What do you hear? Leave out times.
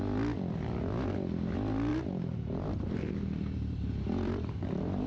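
Yamaha YFZ450R sport quad's single-cylinder four-stroke engine, through a Rossier R5 full exhaust, revving up and down over and over as the quad is ridden hard on a dirt trail, with a few knocks from the machine over the ground.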